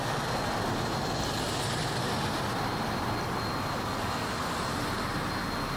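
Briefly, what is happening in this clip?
A rake of heritage railway carriages rolls slowly past, a steady rumbling hiss of wheels on track.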